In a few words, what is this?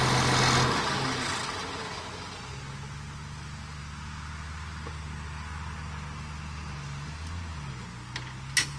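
dozer engine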